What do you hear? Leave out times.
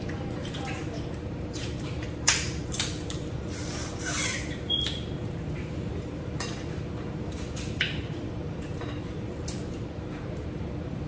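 Crab being eaten by hand.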